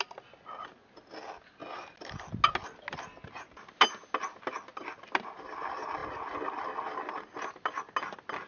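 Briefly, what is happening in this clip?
Sharp knocks of a knife chopping.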